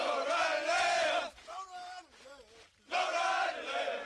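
A group of Marine recruits shouting together in unison, twice in long drawn-out calls, with a single voice calling out between the two shouts.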